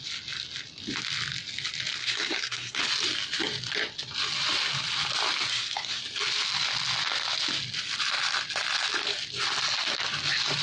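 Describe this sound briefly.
Plastic bubble wrap crinkling and rustling as it is pulled open and unwrapped by hand, with many irregular sharp crackles.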